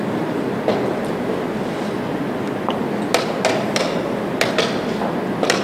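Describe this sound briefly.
Sharp irregular clicks and knocks of wooden chess pieces being set down and a chess clock being pressed during a fast blitz game, over a steady murmur of room noise.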